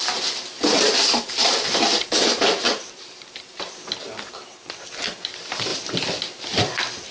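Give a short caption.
Clear plastic packaging crinkling and rustling as it is handled, with scattered light clicks and knocks.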